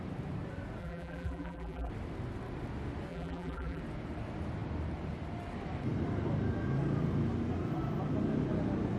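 Steady background hubbub of a busy public place, with faint distant voices, growing louder about six seconds in.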